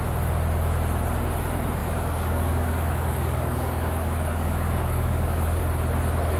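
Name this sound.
boat engine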